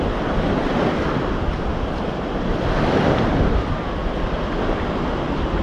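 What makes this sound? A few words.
ocean waves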